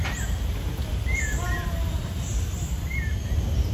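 Birds calling in several short chirps scattered through, over a steady low background rumble.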